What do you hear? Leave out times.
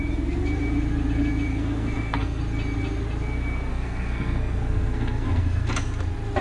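Freightliner Cascadia semi-truck running.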